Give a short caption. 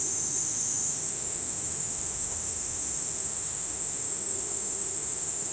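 A steady, high-pitched chorus of singing insects, unbroken throughout, with a faint low hum beneath it.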